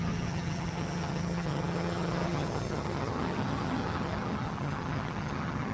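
Road traffic: cars driving past on the street, with engine hum and tyre noise. The engine hum fades out about halfway through, leaving a softer steady traffic noise.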